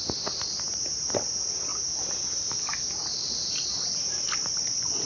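Insects making a steady, shrill, high-pitched drone that shifts slightly in pitch now and then.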